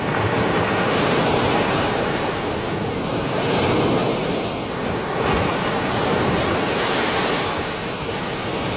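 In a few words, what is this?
waves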